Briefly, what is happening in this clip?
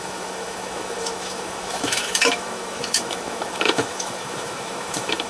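A few faint, scattered clicks and light metallic taps as fingers work the wires in the alligator clips of a helping-hands soldering stand.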